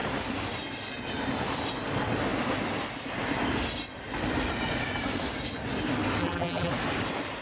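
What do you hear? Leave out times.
Double-stack intermodal train cars rolling past at speed: a loud, steady rumble of steel wheels on rail with irregular clacks over rail joints and faint, wavering high-pitched wheel squeals.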